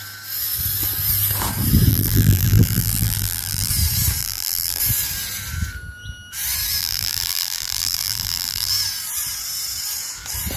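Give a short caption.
A 3D-printed 1/16-scale RC tractor's small electric motor and gearbox running with a thin, wavering whine.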